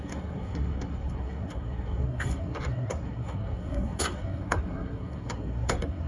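Irregular sharp clicks and clinks of metal and hard plastic as the battery clamp and terminal are worked loose by gloved hands, the loudest about four and five and a half seconds in, over a steady low rumble.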